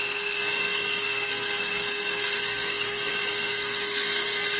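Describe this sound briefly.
Bandsaw running with a steady hum.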